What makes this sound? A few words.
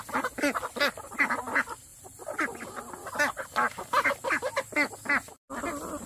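poultry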